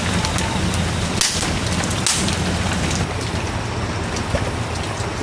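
Wood fire in a campfire stand crackling, with sharp loud pops about one and two seconds in and lighter ticks between them.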